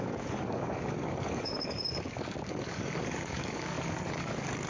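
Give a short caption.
A vehicle driving along with its engine running steadily.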